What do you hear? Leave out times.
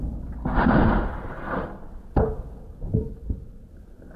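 Car tyre rolling over and crushing things.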